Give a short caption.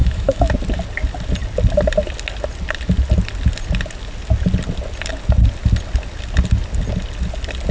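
Water sloshing and gurgling, heard underwater just below the surface, over a low rumble and scattered small crackles and clicks.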